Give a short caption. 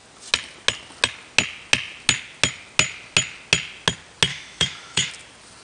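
A carved wooden tent stake being hammered into the ground.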